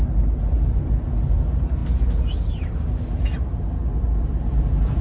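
Steady deep rumble inside the Interislander ferry Kaitaki as it runs through a 6-metre swell, with a brief high squeak that rises and falls about two and a half seconds in.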